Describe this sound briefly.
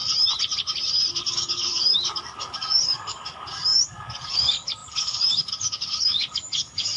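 Dense, continuous chatter of many small songbirds calling over one another, from a noisy-bird lure recording played to attract small birds to glue-stick traps.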